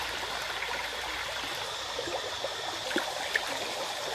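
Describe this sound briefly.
A shallow stream trickling and flowing.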